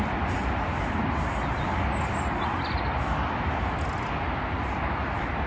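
Wind buffeting the microphone: a steady low rushing noise.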